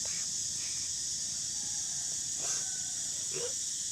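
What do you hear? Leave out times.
A steady high insect drone with scattered light clicks.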